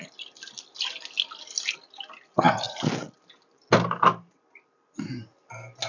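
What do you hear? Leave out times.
Dishes being washed by hand in a kitchen sink: water splashing and dripping, with dishes knocking against each other, in irregular bursts.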